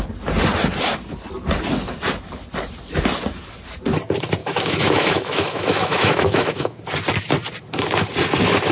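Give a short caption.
Hands packing a nylon backpack.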